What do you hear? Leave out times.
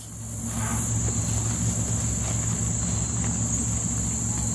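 Insects droning steadily in a high, even tone, over a low steady hum.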